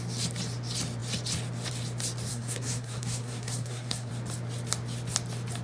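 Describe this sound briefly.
Red wax crayon rubbed quickly back and forth over printer paper laid on a leaf: a steady, faint scratching of rapid strokes. A steady low hum runs underneath.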